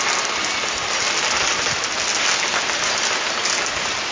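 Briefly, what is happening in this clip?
Rain falling steadily on a wet wooden deck, a continuous hiss with fine patter of drops.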